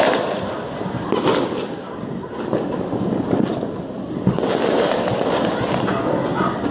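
New Year fireworks going off across the neighbourhood: a continuous crackle of bursts with several sharper, louder bangs a few seconds apart.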